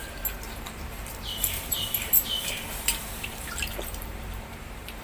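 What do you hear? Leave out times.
A hand squeezing and stirring water-soaked rice (pakhala) in a steel bowl: small wet drips and splashes, with scattered soft clicks.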